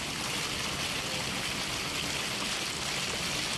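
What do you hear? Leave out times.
Fountain water splashing into its basin.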